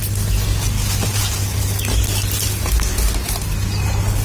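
Coriander plants rustling and stems snapping as a hand picks them, with a few faint clicks over a steady low hum.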